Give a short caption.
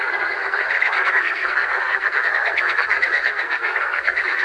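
Marsh frogs (Pelophylax ridibundus) calling in a dense chorus, many males overlapping without a break, their calls running in laughing cascades.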